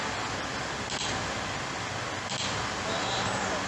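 Three faint computer mouse clicks, each a quick double tick, spaced a little over a second apart against near silence.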